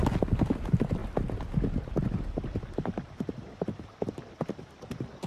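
Hoofbeats of a horse galloping on a dry dirt track, a quick uneven run of thuds that grows fainter as the horse moves away.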